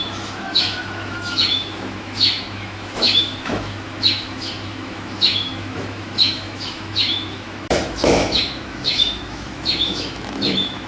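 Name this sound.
bird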